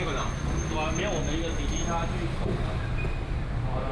Nong'an St., Taipei City - walking in the Street
walking in the Street, Traffic Sound
Zhongshan District, Taipei City, Taiwan